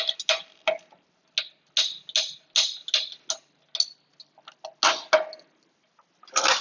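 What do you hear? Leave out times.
Ratchet wrench clicking in short, irregular runs as a nut is backed off.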